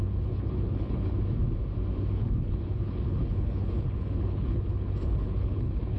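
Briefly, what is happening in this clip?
Steady low rumble of a car driving at highway speed, heard inside the cabin: road and tyre noise with the engine, and a few faint ticks.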